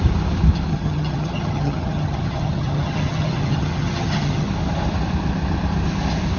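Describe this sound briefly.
Diesel engines of a JCB backhoe loader and loaded Sonalika tractors running steadily.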